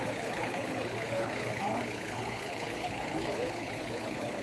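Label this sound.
engine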